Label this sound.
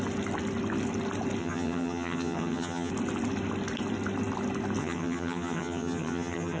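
boiling liquid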